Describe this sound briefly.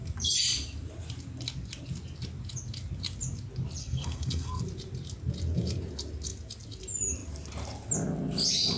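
Mongoose chewing and tearing at a chick carcass: a run of small wet clicks and crunches.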